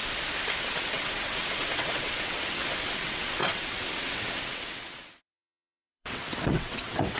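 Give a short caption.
Steady hiss of rain falling on the tent, with a couple of sharp knocks from gear being handled.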